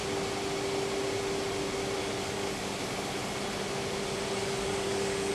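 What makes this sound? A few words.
CNC router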